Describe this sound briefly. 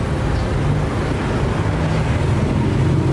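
Steady road traffic noise, with vehicle engines humming past.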